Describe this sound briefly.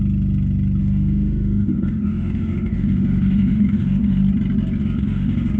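Swapped-in Nissan VQ35HR 3.5-litre V6 running at a steady speed, a constant low drone.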